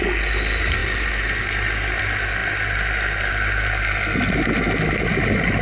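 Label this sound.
scuba bubbles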